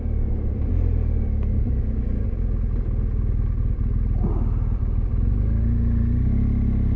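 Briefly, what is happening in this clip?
Motorcycle engine running through town traffic.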